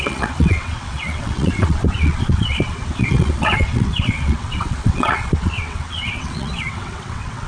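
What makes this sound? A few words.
wind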